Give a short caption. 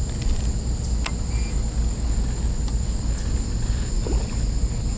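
Steady high-pitched insect chorus.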